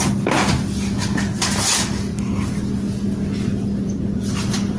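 A sharp knock about half a second in and a short scraping rustle near two seconds: handling noise from the notebook and pencil during drawing. A steady low hum runs underneath.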